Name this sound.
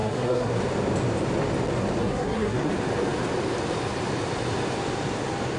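escalator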